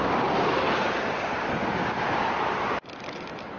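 Loud, steady city street traffic noise mixed with wind buffeting the microphone. It cuts off suddenly about three seconds in, leaving quieter street sound.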